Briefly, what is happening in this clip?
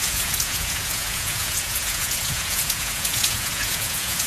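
Steady rain falling on a surface, with scattered sharp drop taps standing out.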